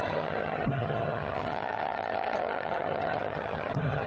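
Two darts thudding into a dartboard, one about a second in and one near the end, over a steady murmur of the arena crowd.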